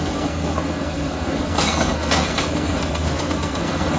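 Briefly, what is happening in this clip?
Komatsu D85ESS crawler bulldozer's diesel engine running steadily, with a few short, sharp clanks.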